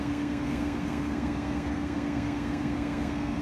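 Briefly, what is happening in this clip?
Fire engine running at a steady, raised speed, making a constant drone with one even tone and no change in pitch.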